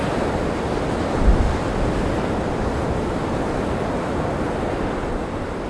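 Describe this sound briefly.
Gale wind and breaking sea surf as a steady rushing noise, with wind buffeting the microphone.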